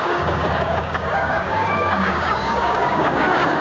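Studio audience laughing, mixed with chuckles and scattered voices.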